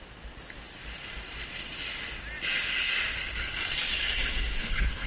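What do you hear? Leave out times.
Edges sliding and scraping over packed snow in bursts as the rider turns down the run.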